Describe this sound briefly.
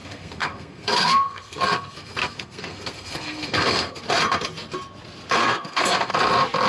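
Irregular rubbing and scraping with occasional knocks as a diesel heater's heat-wrapped exhaust pipe is handled and fitted up against a van's underbody.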